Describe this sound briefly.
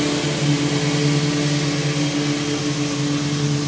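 Walk-behind lawn mower's 8.5 hp 270cc Honda single-cylinder engine running steadily under mowing load.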